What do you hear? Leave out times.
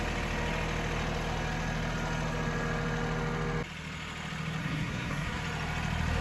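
Small tractor engine running steadily.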